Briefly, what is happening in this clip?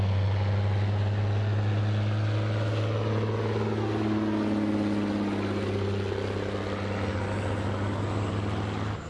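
Loaded semi truck's diesel engine running hard down the drag strip.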